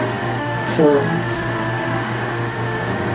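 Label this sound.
room hum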